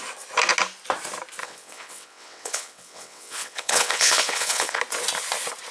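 Plastic wrapping rustling and crinkling as a framed painting is handled, in a brief burst about half a second in and a longer, louder spell from about three and a half seconds in.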